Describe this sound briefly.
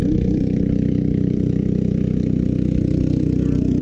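An engine idling steadily at an unchanging pitch.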